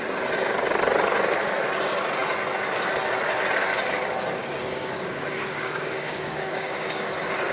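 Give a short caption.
Storm ambience.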